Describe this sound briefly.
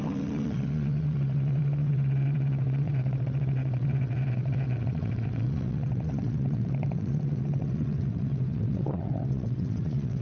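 Motorcycle engine running at low revs while being ridden slowly.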